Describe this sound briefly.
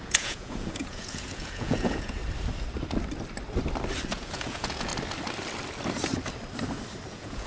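Wind on the microphone and water lapping against a fishing boat's hull, a low uneven rumble and wash.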